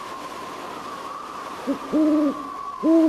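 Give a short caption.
Owl hooting: a short note.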